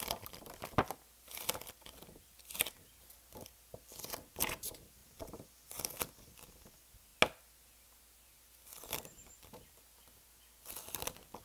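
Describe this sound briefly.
Folded paper poster rustling and crinkling as it is handled and unfolded, with acrylic fingernails tapping and scratching on the paper in scattered sharp clicks.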